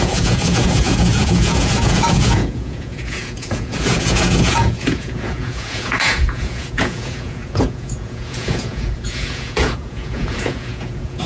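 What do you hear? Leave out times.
Paper napkin rubbing over the CPU's metal heat spreader, wiping off old thermal paste.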